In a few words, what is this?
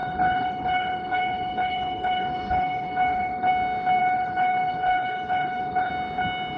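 crossing alarm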